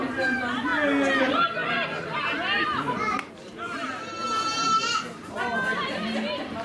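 High-pitched girls' voices shouting and calling out across a camogie pitch, with two long held shouts, one about three and a half seconds in and another near the end.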